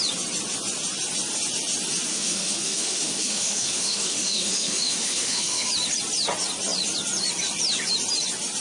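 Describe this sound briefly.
Weaver birds (manyar) singing.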